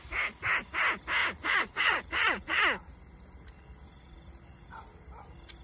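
A hunter's mouth call for luring field rats, blown through cupped hands: a quick run of short nasal calls, about three a second, each falling in pitch. The calls stop abruptly about two and a half seconds in.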